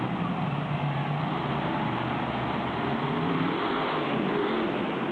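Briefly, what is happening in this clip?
Monster truck engine running loud and revving.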